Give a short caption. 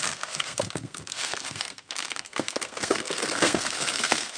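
Clear inflatable air-column plastic wrap crinkling and crackling continuously as a bulky laser-printer toner cartridge inside it is handled and slid out of the wrap.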